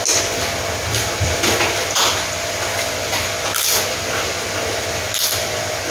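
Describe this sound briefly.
Papad (thin crisp lentil wafers) snapping and crunching as they are broken by hand and eaten.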